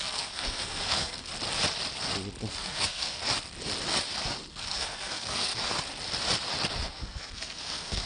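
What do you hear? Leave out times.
A plastic bag of dry fishing groundbait being shaken and kneaded by hand: a continuous crinkling rustle of the bag with the loose grains rattling inside, as the flavouring additive is mixed through the feed.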